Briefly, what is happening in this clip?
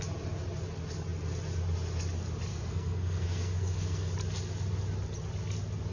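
A steady low hum like a distant motor running, with scattered faint clicks.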